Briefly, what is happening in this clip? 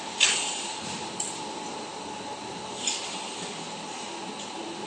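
Steady indoor background noise with a faint constant hum, broken by a handful of short sharp clicks and knocks.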